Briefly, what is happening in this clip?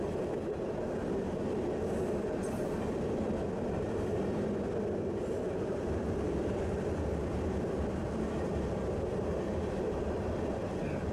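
Norfolk Southern freight train's cars rolling steadily past over a road grade crossing: a continuous loud noise of steel wheels on the rails.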